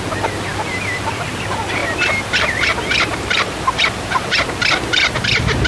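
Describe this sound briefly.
Chukar partridge calling.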